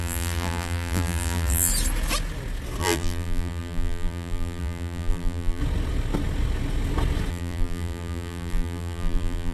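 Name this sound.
truck engine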